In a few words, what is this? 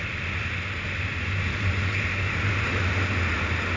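wind noise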